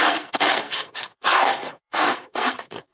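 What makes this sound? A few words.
balloon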